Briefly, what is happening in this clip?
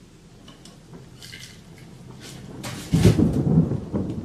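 Thunder: some crackling.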